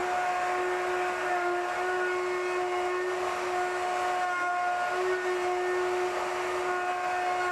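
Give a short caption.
Electric plunge router running at full speed with a steady high whine as it cuts a recess into a wooden door for a door lock.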